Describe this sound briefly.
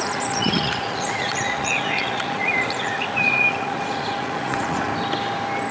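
Small songbirds chirping, short high chirps and calls scattered throughout, over a steady outdoor hiss and a constant thin tone.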